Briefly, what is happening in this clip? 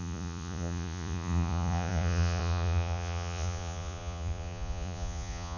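Steady low rumble and hiss of a vehicle running, with a few single low thumps.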